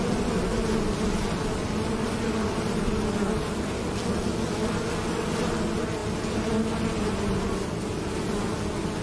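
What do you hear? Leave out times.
A crowd of honeybees buzzing at the entrance of a hive as they fly in and out: a steady, unbroken hum of many wingbeats.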